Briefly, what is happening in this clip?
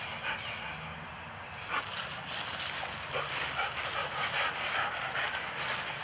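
A dog moving about on a grassy lawn outdoors: many small scattered clicks and rustles over a steady background.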